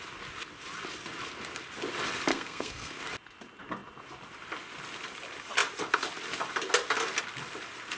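Lightline Gear SUV tent fabric rustling and crinkling as it is handled and pulled into place during pitching, with scattered light knocks and clicks. The sound breaks off suddenly a little over two and a half seconds in, then resumes.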